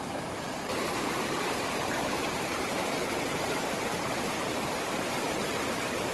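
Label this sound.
river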